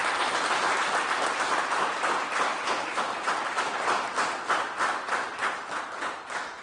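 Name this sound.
applause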